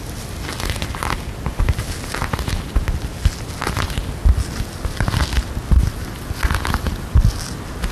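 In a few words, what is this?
object handling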